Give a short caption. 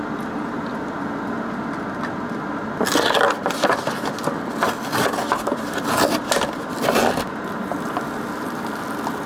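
A cup-noodle's paper lid is peeled back and its packaging handled.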